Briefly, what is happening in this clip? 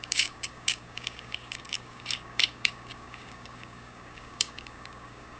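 Plastic suction-cup camera mount being handled: irregular sharp clicks and taps as its hinged arm, ball joint and knobs are turned, in scattered clusters over a steady background hum.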